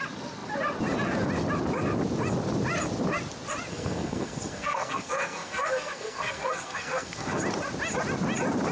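Dogs yipping and whining, short high calls repeated over and over. A rushing noise runs beneath them for a couple of seconds near the start.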